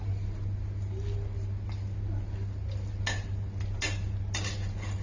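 A perforated steel ladle stirring raw mutton and spices in a pressure cooker, scraping and knocking against the metal pot, with a few sharper clinks in the second half.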